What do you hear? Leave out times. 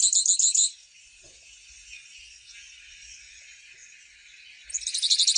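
Grassland yellow finch (Sicalis luteola) singing long, rapid, high trills of fast repeated notes in four bouts. The bouts are broken by short pauses in which a faint steady hiss carries on.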